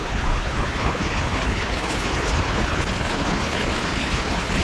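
Steady wind noise rumbling on the microphone, with a few faint ticks near the middle.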